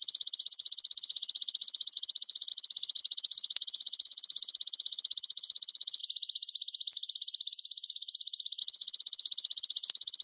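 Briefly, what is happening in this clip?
Belalang raja ('king grasshopper') insect call: a loud, high, very fast and dense continuous trill that runs steadily without a break.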